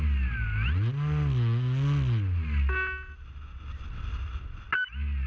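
RC plane's motor and propeller running, its pitch dipping and rising as the throttle is worked on the landing approach, then dropping away about two and a half seconds in. A sharp click comes about four and a half seconds in, and the motor's wavering pitch returns near the end.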